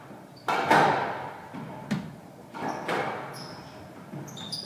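Squash rally: the ball is struck by rackets and smacks off the walls in a string of sharp, echoing hits about a second apart, with brief high-pitched shoe squeaks on the court floor near the end.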